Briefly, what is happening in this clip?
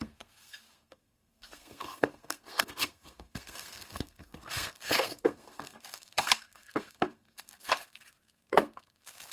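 Plastic wrapping crinkling and tearing as it is pulled off black donut-maker plates, mixed with knocks and clinks of the plates being handled and laid down. The sounds come in irregular bursts with short pauses.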